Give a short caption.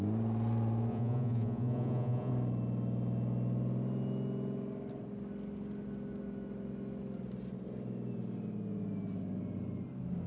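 Toyota Land Cruiser engine revving hard while driving over desert sand, heard from inside the cabin.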